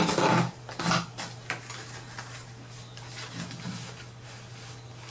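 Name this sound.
paper punch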